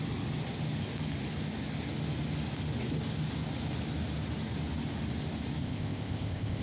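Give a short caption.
Street traffic: a steady low engine idle.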